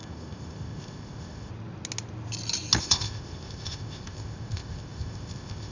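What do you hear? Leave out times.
Stainless steel Mathieu needle holders and other orthodontic instruments clicking and clinking as they are handled and set into a metal instrument tray: scattered light metallic clicks.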